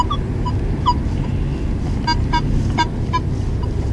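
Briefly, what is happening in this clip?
Legend metal detector giving many short beeps in quick succession, mostly at one mid pitch with a few higher ones, as the coil sweeps over buried metal targets. A low steady rumble runs underneath.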